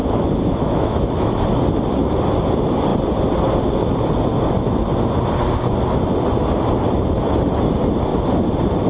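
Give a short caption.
Motorcycle cruising at steady highway speed: loud wind rush on a helmet-mounted camera with the engine's faint steady hum beneath, its pitch drifting only slightly.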